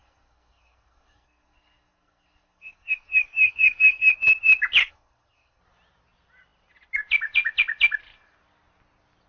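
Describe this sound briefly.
A bird singing.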